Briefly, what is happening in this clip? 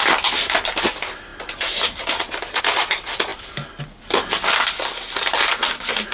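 Scissors snipping and cutting through the stiff kraft-paper wrapping of a parcel, with the paper crackling and rustling in irregular crisp bursts as it is handled and pulled open.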